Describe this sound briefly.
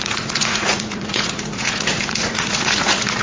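Crinkling of a plastic bacon package as hands rummage in it and pull out slices, a rapid irregular crackly rustle.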